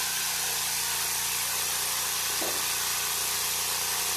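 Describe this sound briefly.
A homemade circular-blade sawmill, modelled on a Lucas Mill and driven by a twin-cylinder engine, runs steadily under load while its blade cuts through a log with a loud hiss.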